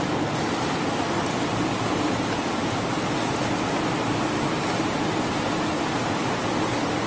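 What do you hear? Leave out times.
Rain falling steadily: a constant, even rush of drops that holds the same strength throughout.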